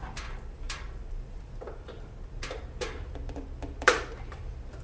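Scattered clicks and knocks from the plastic case of an Epson TM-U220B printer being handled, with a sharper knock about four seconds in.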